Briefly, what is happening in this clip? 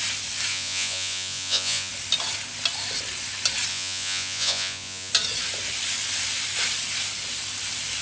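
Sliced pork belly and vegetables stir-frying in a wok.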